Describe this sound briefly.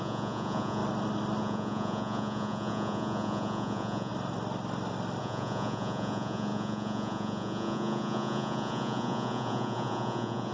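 Craftsman garden tractor's 26 HP Kohler Courage Pro V-twin engine running steadily under load while climbing a steep grass slope.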